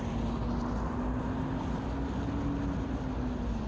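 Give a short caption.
Steady city road traffic, with vehicles passing one after another.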